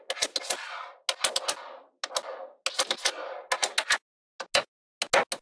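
Magnetic balls clicking and snapping together as strips of them are pressed onto a wall of balls: quick clusters of two to four sharp clicks, each with a brief rattle, about once a second.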